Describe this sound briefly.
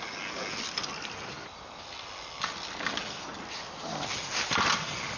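Downhill mountain bike ridden hard over a dirt and rock trail: knobby tyres hissing and skidding on loose soil, with clattering and clicks from the chain, suspension and frame over rough ground. The sound swells as the bike passes and breaks off abruptly a few times.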